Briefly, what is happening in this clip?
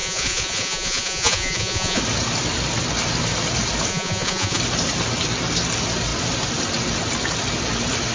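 Curry-coated red snapper pieces frying in hot corn oil in a metal pot: a steady sizzle.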